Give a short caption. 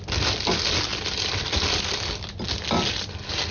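Clear plastic bag crinkling steadily as it is pulled and crumpled off a cake by hand, with a few sharper crackles.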